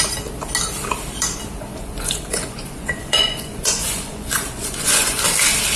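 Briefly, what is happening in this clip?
Metal spoon clinking and scraping against a plate.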